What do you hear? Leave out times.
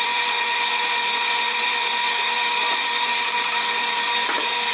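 KitchenAid KSM55 bowl-lift stand mixer running with its dough hook, mixing flour into wet ingredients for bread dough: a steady motor and gear whine.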